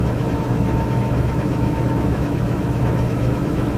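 Somfy tubular motor in a roller shade running steadily as it lowers the shade, a steady low hum with a faint high whine.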